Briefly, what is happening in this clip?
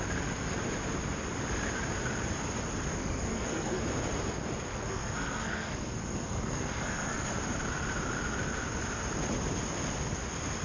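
Wind rushing over the microphone together with motorcycle engine and road noise while riding steadily along a road. A faint high whine comes and goes over the rush.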